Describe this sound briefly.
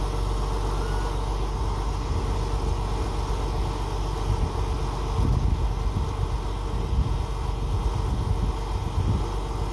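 Truck engine running steadily to power a truck-mounted hydraulic crane as it lowers a load.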